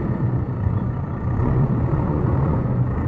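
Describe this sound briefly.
Diesel engines of a JCB 3DX backhoe loader and a farm tractor running.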